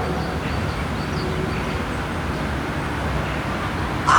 Poznan, Jana III Sobieskiego housing estate - crows occupying tall trees
a flock of crows occupying a few tall trees. having their croaking conversations, flying around, jumping from branch to branch. their voices intensify like a wind. one minute they sit quietly, the other it morphs into blizzard of screams just turn into sparse beak snaps a second later.
Poznan, Poland, 1 March 2014, ~12:00